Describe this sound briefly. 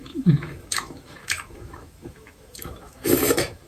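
Close-mic'd eating: soft wet chewing and lip smacks of a mouthful of finger-millet dhido with fish curry, eaten by hand.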